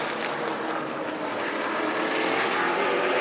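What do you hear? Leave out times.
A pack of Pro Late Model stock cars racing on a paved oval, several V8 engines running hard together.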